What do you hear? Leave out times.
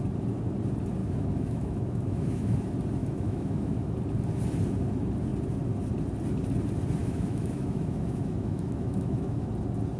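Scania Interlink bus on the move, heard from the driver's seat: a steady low rumble of engine and road noise, with a few faint clicks and rattles.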